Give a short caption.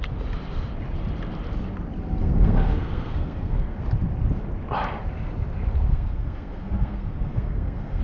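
Wind buffeting the microphone in gusts over choppy open lake water lapping around a small boat.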